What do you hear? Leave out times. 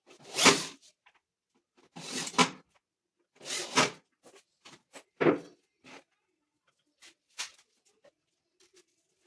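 White acrylic-finish cabinet panels being handled, knocked together and set down during carcass assembly.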